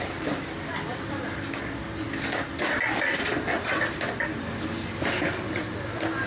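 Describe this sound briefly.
Cast-iron weight plates on a plate-loaded dumbbell handle clinking and knocking.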